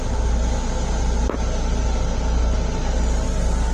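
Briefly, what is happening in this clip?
Long Island Rail Road M7 electric railcar running, heard from inside its small restroom: a steady low rumble with a constant whine, with two spells of clattering knocks.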